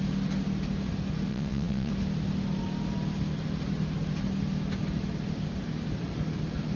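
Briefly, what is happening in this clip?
Airbus A380 cabin noise in the climb just after takeoff: a steady low hum and rumble of the engines and airflow, heard inside the passenger cabin, holding an even level throughout.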